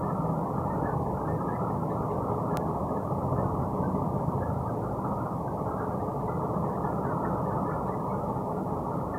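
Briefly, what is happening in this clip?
A steady low mechanical rumble that runs on without pauses.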